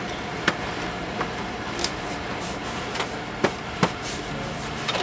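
A few scattered light clicks and taps as blue tape is handled and pressed onto the plastic casing of a printer, over a steady background hum.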